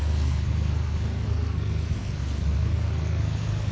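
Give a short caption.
Mercruiser 8.1 V8 inboard engine running steadily with the boat under way at speed, a low drone under the rush of wind and churning wake water. The engine's broken cylinder 2 intake valve spring has been replaced.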